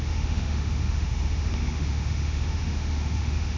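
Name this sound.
engine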